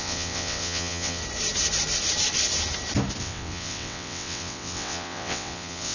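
A pine cabinet door rubbed by hand with a pad in back-and-forth scrubbing strokes, with three light knocks along the way.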